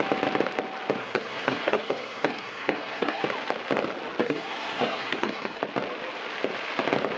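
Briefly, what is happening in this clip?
Aerial fireworks display: shells bursting in quick succession, a dense, unbroken run of bangs and crackles.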